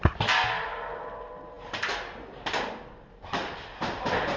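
A sharp click, then a loud bang with a metallic ring that fades over about a second, followed by several shorter knocks and rustling.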